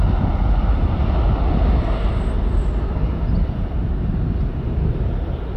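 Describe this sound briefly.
Jet airliner's engines rumbling as it rolls along the runway, slowly fading as it moves away, with wind on the microphone.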